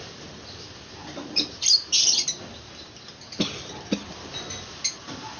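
Pair of caged lovebirds mating, giving rapid, high-pitched squeaky chirps in several bursts, the loudest run about one and a half seconds in.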